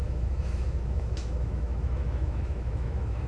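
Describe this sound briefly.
Fujitec elevator car travelling down its shaft.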